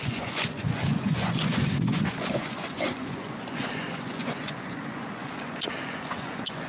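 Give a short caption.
A pit bull playing at a pile of packed snow, with snow crunching under its paws and jaws and a few short, low growls.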